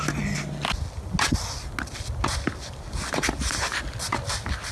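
Tennis practice on a hard court: a string of sharp, irregularly spaced knocks from racket strikes and ball bounces, with footsteps scuffing on the court surface.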